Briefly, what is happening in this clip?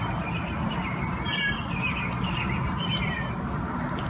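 Domestic cat making several short, high-pitched mews and squeaks while eating, with faint clicks of chewing.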